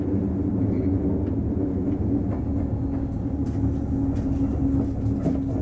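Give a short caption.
JR 103-series electric train heard from inside the passenger car while running at a steady speed: an even rumble of the wheels on the track under a constant hum, with a few faint clicks.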